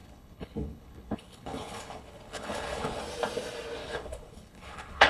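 Handling noise: a soft knock, then rubbing and rustling for a couple of seconds, followed by two sharp clicks near the end.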